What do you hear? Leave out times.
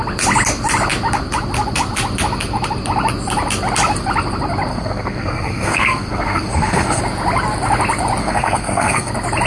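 Two guinea pigs making faint, quick clicks and chirps as they face off, tense at a failed introduction.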